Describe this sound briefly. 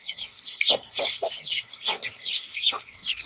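Aseel chicks peeping continuously.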